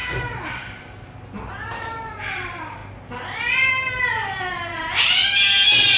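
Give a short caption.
Domestic cat yowling in distress while restrained for wound treatment.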